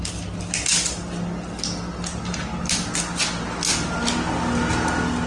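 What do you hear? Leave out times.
Small plastic packaging handled and picked at by fingers: a scatter of light clicks and crinkles.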